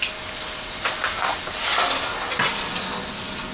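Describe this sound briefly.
Knocks and rattles of the steel frame and legs of a Petromax ge45-s gas table being handled, turned upright and set down.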